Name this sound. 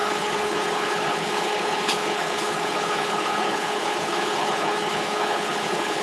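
TIG welder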